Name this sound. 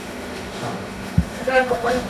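plaster bandage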